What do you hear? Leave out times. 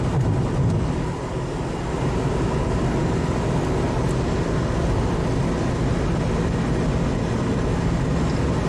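Steady road noise of a car driving at highway speed, heard from inside the cabin: a continuous low rumble of tyres and engine.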